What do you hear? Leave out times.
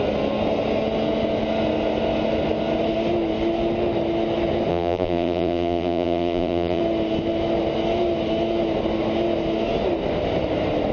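Polaris 550 snowmobile's two-stroke engine running under way, heard from onboard the sled.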